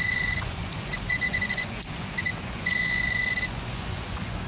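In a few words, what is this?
pinpointer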